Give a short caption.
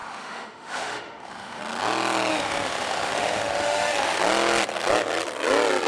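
Mega mud truck's engine revving hard under full throttle through the mud, its pitch climbing and dropping with the throttle.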